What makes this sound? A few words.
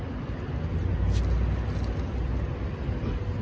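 wind and traffic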